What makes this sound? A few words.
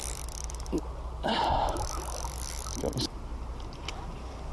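fishing reel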